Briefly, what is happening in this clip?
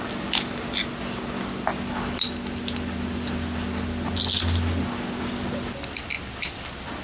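A rag rubbed hard over small metal bike brake parts.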